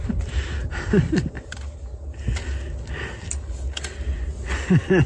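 Trekking pole tips and boots clicking and scuffing on granite steps as a hiker climbs, then laughter near the end.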